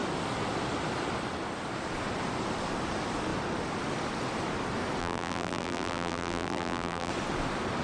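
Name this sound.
dam outflow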